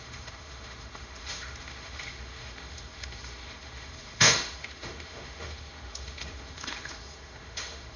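Chicken broth pouring from a carton into a pan of chili, a steady liquid pour over a low hum. A single sharp knock sounds about halfway through.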